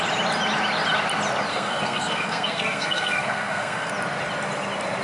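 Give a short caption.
Several songbirds singing in short, repeated chirps over a steady background hiss.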